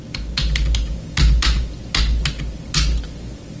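Keystrokes on a computer keyboard: about a dozen quick, irregular clicks, fairly quiet.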